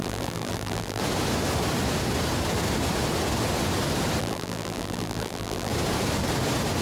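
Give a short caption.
Steady rushing of river water, an even noise with no distinct knocks or splashes.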